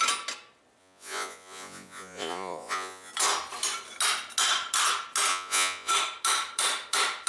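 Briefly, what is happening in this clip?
Hand hammer striking sheet steel on a steel table, shaping it into a tube.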